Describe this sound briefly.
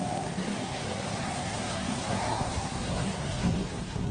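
Several vintage minibikes' small single-cylinder engines buzzing while racing, their overlapping pitches rising and falling as the riders accelerate and back off through the turns.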